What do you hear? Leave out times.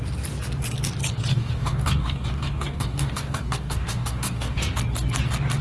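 A rabbit chewing a green herb stem.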